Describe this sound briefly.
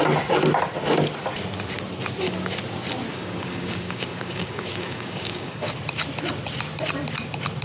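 Korean whittling knife shaving a softwood block round: a quick knock.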